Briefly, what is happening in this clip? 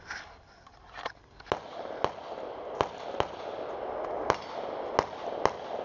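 Pistol shots.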